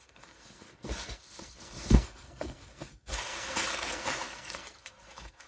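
Packing paper rustling and crinkling and a cardboard box being handled as hands dig through it, with a loud knock about two seconds in.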